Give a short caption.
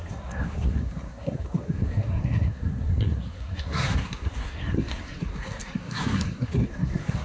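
Horse cantering on a sand arena: a run of dull, irregular hoofbeats on the soft footing, with other horses' hooves working nearby.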